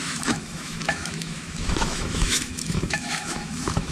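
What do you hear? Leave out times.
A spoon scraping and tapping inside a small metal cooking pot as cooked noodles and egg stuck to the bottom are scooped out, a run of faint, irregular scrapes and clinks.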